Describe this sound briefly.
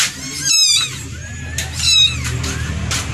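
Kittens mewing.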